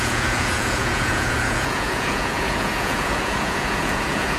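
Steady rumble of heavy machinery running, with a constant low engine hum that drops away about two seconds in, leaving a steady noise.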